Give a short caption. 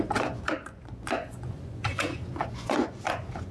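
Plastic refrigerator condenser fan shroud assembly being worked out of its cavity by hand: irregular clicks, knocks and scrapes of plastic against plastic, foam and metal tubing, over a faint steady low hum.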